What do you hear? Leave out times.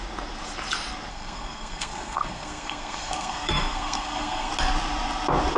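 Ceramic bowls and metal chopsticks and spoon clinking and knocking at the table during a meal: scattered sharp knocks.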